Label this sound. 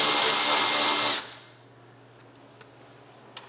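cordless ratchet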